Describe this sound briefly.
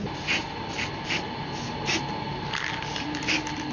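Aerosol spray can spraying a finish onto a wooden sword handle in short presses, about nine quick hisses at uneven intervals.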